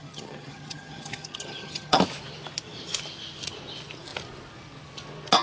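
Metal tongs clicking and knocking against a stainless steel bowl while pieces of raw fish are turned in it. Two sharper knocks come about two seconds in and near the end, among lighter ticks, over a faint steady hum.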